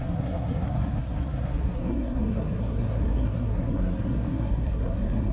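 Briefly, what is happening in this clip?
Small motorcycle engine running steadily at cruising speed while riding, with wind rumble on the microphone.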